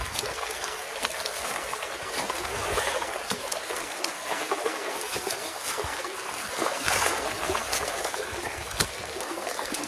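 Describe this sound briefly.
Water rushing and gurgling through a breach in a beaver dam, a steady churning flow that swells louder a few times.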